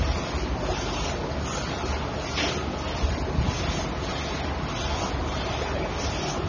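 UV flatbed printer's print-head carriage shuttling back and forth across the gantry while printing, a high hiss with a low rumble swelling and fading with each pass, roughly every two-thirds of a second.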